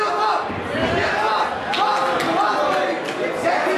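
Cageside voices of spectators and cornermen calling out and talking over one another during a grappling exchange, with a few short sharp knocks around the middle.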